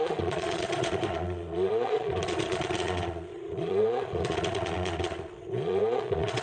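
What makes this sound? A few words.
car exhaust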